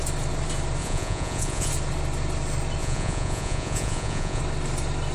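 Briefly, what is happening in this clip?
Cabin noise inside an Alexander Dennis Enviro 350H hybrid bus under way: a steady low drone with a faint steady whine above it, and light rattles and clicks now and then.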